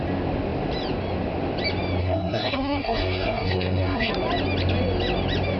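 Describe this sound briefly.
Many short, high, squeaky chirps in quick succession, bird-like, over a low pulsing drone of steady tones.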